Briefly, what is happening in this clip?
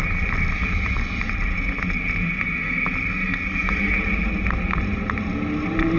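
Motor vehicle engine running under steady road and wind rumble.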